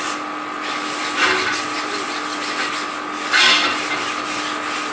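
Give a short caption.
A napkin rubbing oil into a cast iron frying pan, steady wiping strokes over the surface and round the edges while seasoning it.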